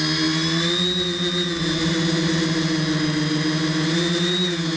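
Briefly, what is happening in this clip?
X900 tricopter's three brushless outrunner motors (D283/11, 750KV) spinning 10x4.5 props in flight, a steady whirring hum whose pitch dips and rises a few times as the throttle changes.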